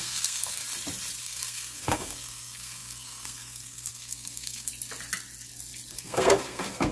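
Rib eye steak sizzling in a hot air fryer basket, the hiss strongest at first and fading, with clicks of metal tongs against the basket as the steak is lifted out. Near the end, a run of louder knocks and clatter as the basket is handled.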